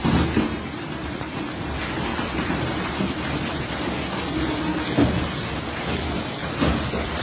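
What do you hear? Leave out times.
Hailstorm: hailstones pelting the ground and nearby surfaces in a dense, steady hiss scattered with many sharp individual strikes.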